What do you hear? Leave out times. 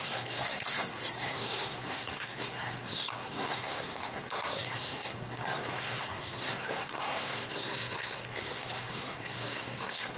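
Young boxer puppies suckling at their mother, a steady run of irregular smacking and sucking clicks.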